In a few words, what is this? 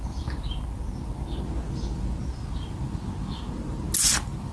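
click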